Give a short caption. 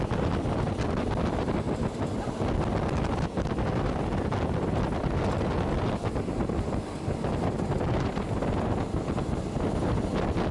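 Passenger train running at speed, heard through an open carriage window: a steady, loud rumble of wheels on rails, with many small clicks and knocks throughout.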